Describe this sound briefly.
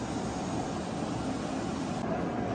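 Steady din of machine-shop machinery running, a dense even noise with no pauses.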